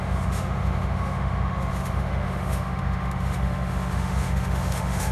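A small engine idling steadily, with faint crackles of dry leaves as a dog steps and sniffs through them.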